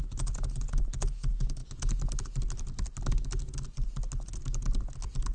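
Continuous fast typing on a 2012 MacBook Pro Retina's scissor-switch keyboard: a dense, unbroken patter of key clicks.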